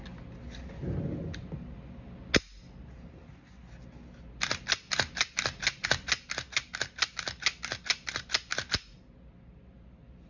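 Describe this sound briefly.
Sharp mechanical clicks from the working parts of a Smith & Wesson M&P Shield Plus 9mm pistol being handled after cleaning: a single click.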